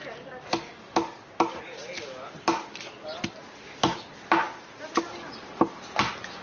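Cleaver chopping pieces of grouper on a chopping block: a steady run of sharp knocks, about two a second.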